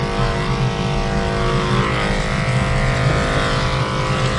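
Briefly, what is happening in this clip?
Cordless dog grooming clippers running steadily as the blade works through a dog's coat, a constant motor hum.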